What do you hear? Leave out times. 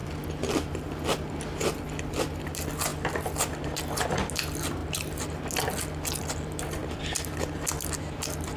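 Close-miked eating: chewing and mouth sounds with scattered crunchy bites of crisp fried food, over a steady low hum.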